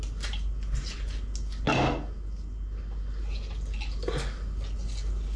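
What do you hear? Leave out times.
Lemon halves squeezed by a gloved hand over a bowl of yogurt, with faint wet crackles and juice dripping into the bowl.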